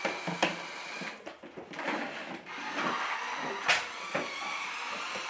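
Toy truck's small electric motor whirring as it drives, with scattered clicks and knocks and a sharp click about three and a half seconds in.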